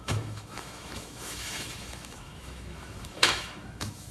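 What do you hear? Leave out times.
Sheepskin leather jacket being handled and turned over on a table: rustling and rubbing of the leather, with several sharp clicks and knocks scattered through.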